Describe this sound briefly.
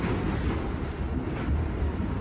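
R62A subway car running at speed through a tunnel, heard from inside the car: a loud, steady rumble of steel wheels on rail with scattered clacks over the rail joints.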